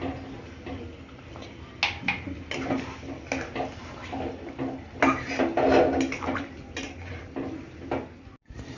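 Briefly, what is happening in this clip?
A spatula stirring vegetables in a watery mustard-paste curry in a metal kadai, with irregular scrapes and clinks against the pan.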